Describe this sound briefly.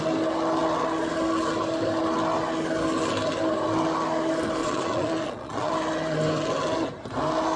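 Electric immersion (stick) blender running in a pot of thin karhi batter, a steady motor whine with the churning of the liquid.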